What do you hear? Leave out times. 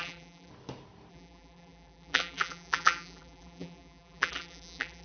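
AA batteries being pressed into the plastic battery compartment of a Hive Active Heating 2 thermostat, with the plastic casing knocking as it is handled: a scattered series of sharp clicks and knocks.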